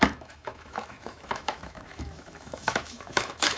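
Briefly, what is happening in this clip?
Toy car blister packaging, plastic bubble and cardboard card, being picked open by hand.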